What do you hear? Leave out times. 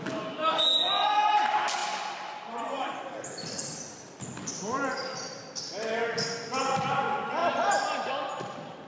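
Basketball dribbled on a hardwood gym floor, with repeated bounces, and players' voices calling out during play, all echoing in the gym.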